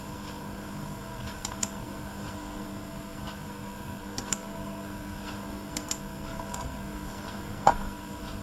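Scattered clicks of a computer keyboard and mouse: a handful of single and paired clicks spread over several seconds, the sharpest about seven and a half seconds in, over a faint steady hum.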